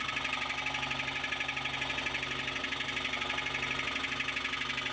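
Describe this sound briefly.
Jet scroll saw running, its reciprocating blade cutting through a wooden board along a marked line.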